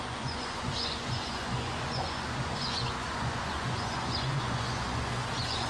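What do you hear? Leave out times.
Small songbirds chirping, short high notes repeated irregularly throughout, over a steady low background hum.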